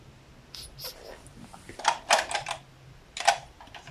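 Plastic diamond-painting pens clicking and knocking against each other as they are picked through: a scatter of light, sharp clicks, several in quick succession about two seconds in.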